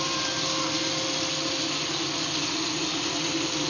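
Ferroli Diva wall-mounted gas boiler firing at full output in hot-water mode, its fan and burner making a steady rushing noise, mixed with a hot tap running into a steel sink. The level stays even throughout.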